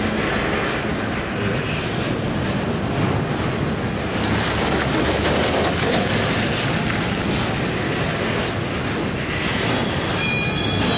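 Double-stack intermodal freight cars rolling past at close range, a steady loud rumble of wheels on rail. High, thin wheel squeal rises near the end as the train takes the crossover.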